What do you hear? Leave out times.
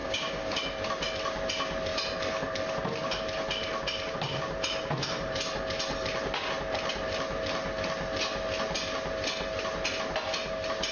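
Mechanical power hammer forging hot steel, striking in a rapid, even rhythm of blows over a steady tone from the machine.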